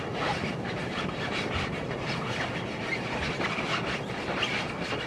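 Close-up handling of a ball against the microphone: a continuous run of small irregular rubbing and scratching sounds.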